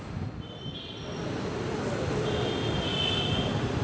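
Steady low rumble of distant vehicles, with a sharp click right at the start and a faint high thin tone a couple of seconds in.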